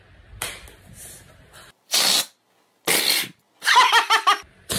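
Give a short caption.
A man making mouth and voice noises.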